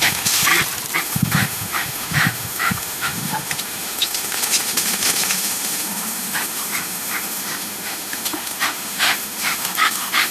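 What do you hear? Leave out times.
A dog barking and yapping over and over as it snaps at the spray from a garden hose, over the steady hiss of the water spray.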